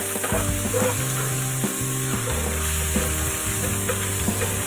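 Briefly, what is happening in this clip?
Food sizzling in hot oil in a wok while a spatula stirs it, with frequent short clicks and scrapes of the spatula against the pan.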